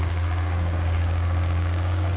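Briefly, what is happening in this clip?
Farmall 460 tractor engine running hard under load as it pulls a weight-transfer sled.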